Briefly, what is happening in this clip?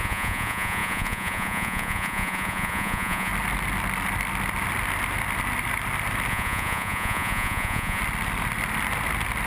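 Briggs & Stratton Animal single-cylinder four-stroke kart engine running hard at a near-steady speed, heard from onboard the kart.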